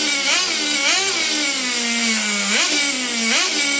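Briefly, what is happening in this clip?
Traxxas Nitro 4-TEC 3.3's TRX 3.3 two-stroke glow-fuel engine running and being revved over and over with the transmitter throttle, its pitch rising and falling in quick surges.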